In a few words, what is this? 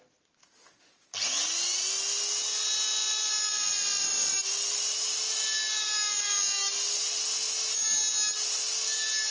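die grinder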